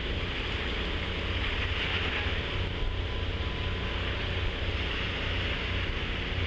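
Twin Yamaha 115 outboard motors idling steadily, a low hum under a constant hiss of wind on the microphone.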